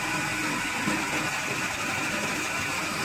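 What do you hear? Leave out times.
Seven Bank ATM's banknote-handling mechanism whirring steadily as it takes in and stores the deposited notes after the amount is confirmed.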